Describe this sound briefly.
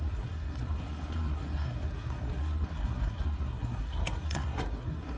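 Steady low rumble of wind and road noise on a moving action camera.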